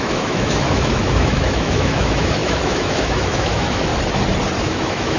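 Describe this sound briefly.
Steady rain falling: a continuous, even hiss.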